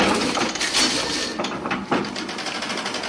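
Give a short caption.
Straw mattress braiding machine running, a loud dense clatter of irregular knocks and clicks that surges louder several times, over a steady low hum.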